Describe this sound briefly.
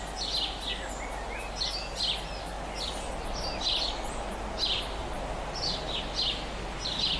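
Bird chirping from the surrounding bush.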